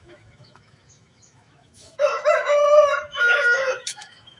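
Indian peafowl giving its loud call: two cries in a row about two seconds in, each held on a flat pitch with strong overtones.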